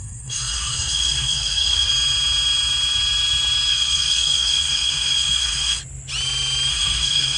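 Small electric pump of a handheld sprayer whining steadily while it sprays a thin stream of liquid. It starts about half a second in, cuts out for a moment after about six seconds, then runs again until just before the end.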